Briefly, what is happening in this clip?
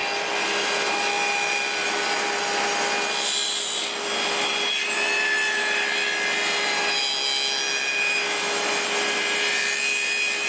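Makita table saw ripping a wooden board along its fence, the motor's whine wavering and dipping as the blade takes the load.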